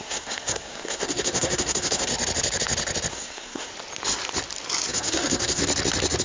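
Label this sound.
marker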